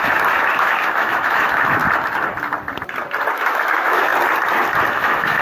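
A crowd of schoolchildren applauding, a dense steady clapping that eases a little about two and a half seconds in.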